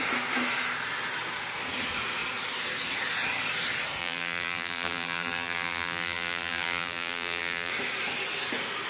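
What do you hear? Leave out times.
Vacuum cleaner running steadily, drawing air through a long, flexible lint-cleaning hose attachment that is pushed down into a dryer's lint-trap slot. It is a constant airy hiss of suction as it pulls lint out of the trap housing.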